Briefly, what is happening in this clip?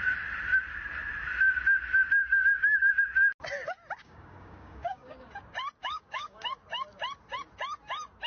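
A whistle held in a German shepherd's mouth sounds one long, slightly wavering tone.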